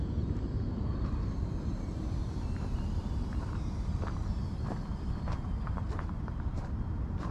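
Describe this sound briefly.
A crow cawing.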